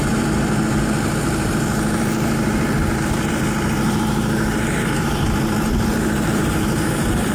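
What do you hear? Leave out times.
Tractor engine running at a steady speed, its even hum unchanged throughout, with surf washing on the beach behind it.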